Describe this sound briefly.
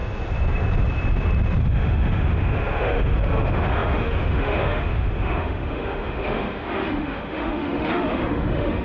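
Jet airliner engines at take-off power as the aircraft climbs out past, with a steady loud rumble. A high whine slowly falls in pitch over most of the stretch, and an uneven pulsing crackle runs through the noise.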